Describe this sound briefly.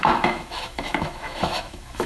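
A Senegal parrot moving about on a hard tabletop and handling a small plastic pedal bin: scattered light taps and clicks, broken by a few short bursts of clattering and rustling.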